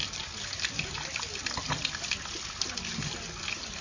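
Thin streams of water falling from bamboo spouts and splashing onto a capybara's back and the wet stone floor: a steady trickle dotted with many small splashes.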